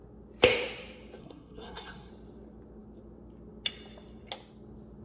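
Glass sauce jar's metal twist-off lid breaking its seal with one sharp pop about half a second in, followed by a few faint clicks and glass taps as the jar is handled and tipped.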